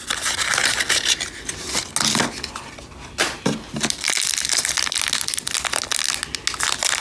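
Hands crinkling and pulling at a small plastic blind-bag wrapper, struggling to tear it open. A few light handling clicks come first, then dense crinkling from about halfway through.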